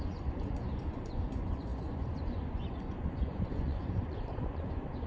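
Outdoor park ambience: a steady low rumble with a few faint bird chirps.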